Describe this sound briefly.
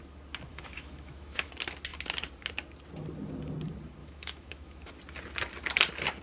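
Groceries being unpacked from cardboard delivery boxes: irregular clicks and taps of cardboard and a box cutter, and crinkling of plastic-wrapped food packages.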